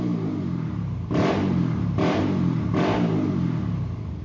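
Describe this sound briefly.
Honda CBR150R's single-cylinder engine running through a Leovince Carbon Evo exhaust with the dB killer removed.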